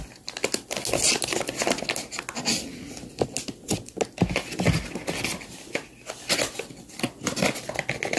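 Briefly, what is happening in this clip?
Plastic and foil packaging crinkling and tearing as watch straps are unwrapped and handled, in irregular bursts of rustling with quiet gaps between.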